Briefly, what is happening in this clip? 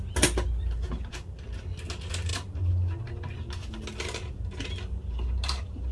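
Clamps and plywood panels handled and knocked about during a cabinet glue-up: scattered light clicks, taps and rattles.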